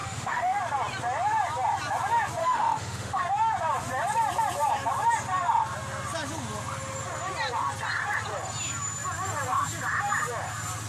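Voices talking at a market stall, over a steady low rumble.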